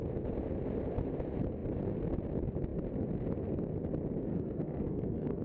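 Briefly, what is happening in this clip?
Motorcycle engine running at road speed under heavy wind rumble on the microphone.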